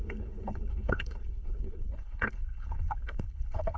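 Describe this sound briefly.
Underwater sound picked up by a GoPro camera while snorkeling: a steady low rumble of water moving against the camera.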